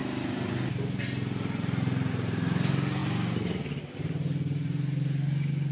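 An engine running steadily with a low hum. It dips briefly about four seconds in, then picks up again.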